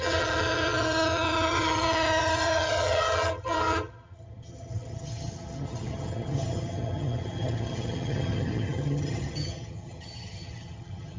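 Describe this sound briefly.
Diesel locomotive's multi-chime air horn sounding the grade-crossing signal.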